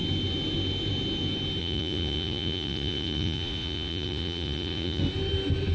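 Power drill running at a steady speed with a constant high whine, boring a screw hole through a fibreglass boat hull from the inside. It cuts off suddenly at the end.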